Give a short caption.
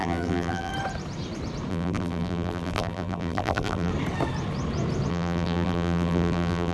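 A rooster crowing a few times, with a few light clicks.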